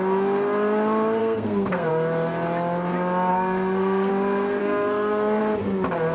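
Rally car engine, heard from inside the cabin, accelerating hard along a straight. The revs climb steadily, drop with an upshift about one and a half seconds in, climb again, and drop with another upshift near the end.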